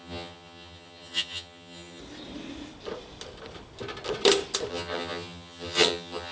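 Hand pop-rivet gun at work on galvanised sheet steel: a few separate sharp metallic clicks with quiet between them, as a rivet is loaded and the handles are squeezed to set it.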